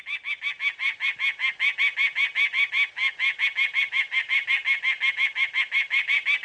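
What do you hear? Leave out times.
Peregrine falcon giving its rapid 'kak-kak-kak' call.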